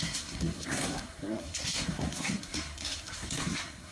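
Dogs' claws clicking and scrabbling irregularly on a hard tiled floor as a puppy and an adult dog tussle over a plush toy.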